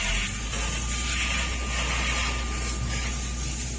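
A low, steady engine drone heard from inside a car's cabin, with a faint thin steady whine over it that starts about a second in.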